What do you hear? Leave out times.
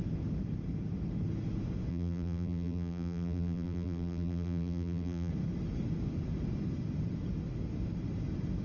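Steady low rumble of engine and airflow noise inside the cabin of a Boeing 737 MAX airliner on its approach to land.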